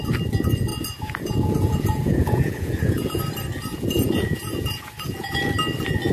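Bells on a walking goat herd clanking irregularly, with short ringing tones coming and going, over a low scuffling noise of the animals moving.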